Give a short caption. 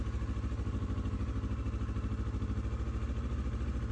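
Kawasaki ER6f's 649 cc parallel-twin engine idling steadily.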